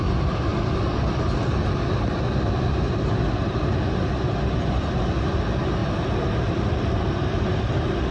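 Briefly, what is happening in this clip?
Steady low rushing roar of Niagara Falls, even and unbroken.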